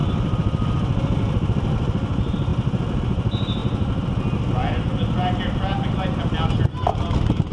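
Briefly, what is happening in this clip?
Go-kart engine running steadily as the kart drives around a track, heard from the driver's seat.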